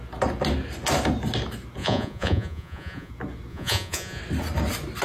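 One-handed trigger bar clamp being ratcheted tight with repeated squeezes, clamping a metal speed square onto a framing square: a string of sharp, irregularly spaced clicks and clacks.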